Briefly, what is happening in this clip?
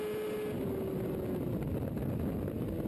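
BMW S1000RR superbike's inline-four engine at full throttle, its pitch climbing through several quick upshifts.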